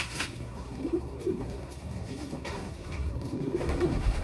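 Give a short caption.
Domestic homing pigeons cooing in a loft: low, rolling coos come several times.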